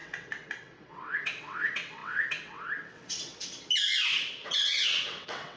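Pet birds, a common myna and an Alexandrine parakeet, calling. A run of quick clicking chirps comes first, then four short rising whistled calls about half a second apart, then two loud, harsh squawks of under a second each.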